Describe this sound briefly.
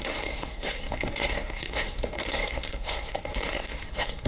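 Hands squishing, stretching and pulling apart thick white slime, giving a dense run of small crackles and pops, with louder spells as the slime is pulled and squeezed.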